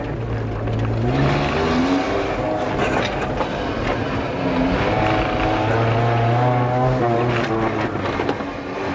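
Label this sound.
car engine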